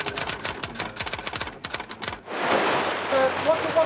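Fast typing on a typewriter-style keyboard: a dense, irregular clatter of key strikes. About two and a half seconds in it cuts off suddenly to the steady rush of sea surf, with men's voices faintly calling over it.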